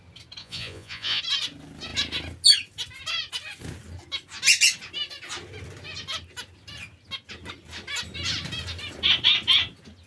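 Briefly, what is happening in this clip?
Zebra finches bathing in a shallow water dish: bursts of wing flapping and splashing, several times over, with short chirping calls and small clicks in between.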